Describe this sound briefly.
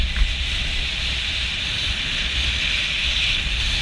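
Wind buffeting a helmet-mounted GoPro Hero4 during a fast ski descent, a gusting low rumble under a steady hiss of skis running on the snow.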